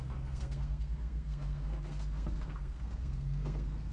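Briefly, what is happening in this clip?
Jeep engine running low and steady as it crawls down a rocky off-road trail, its drone shifting a little in pitch, with scattered knocks and clatter from the tyres and suspension over rock.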